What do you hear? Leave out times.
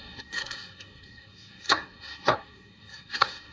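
Kitchen knife slicing ash plantain peel into thin strips on a wooden chopping board: a handful of uneven, sharp knocks as the blade strikes the board.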